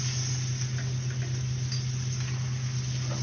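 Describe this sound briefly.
A boning knife scraping and cutting faintly along a beef rib bone, a few small scrapes and ticks, as meat and fat are trimmed off to french the bone. Under it runs a steady low hum with a high hiss.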